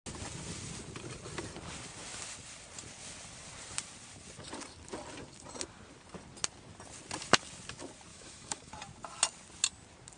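Wood fire burning in a small fire pit, starting a moment in: a steady hiss of flames with sharp crackles and pops scattered through, the loudest a little past the middle.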